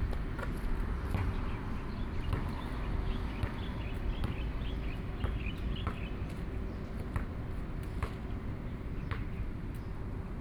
富世村, Sioulin Township - Playing basketball
Birdsong, Playing basketball, The weather is very hot, Traffic Sound, Aboriginal tribes
Binaural recordings
Hualien County, Taiwan, 27 August 2014